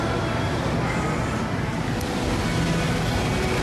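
Steady indoor background noise of a large, busy shop: a low, even hum with a faint murmur of distant voices and no distinct events.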